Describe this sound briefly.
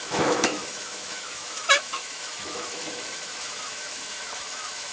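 A metal slotted spatula serves chicken curry into a metal bowl.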